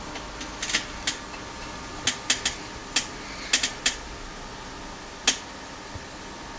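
About ten faint, sharp clicks at irregular spacing, several in quick pairs or triplets, over a low steady electrical hum.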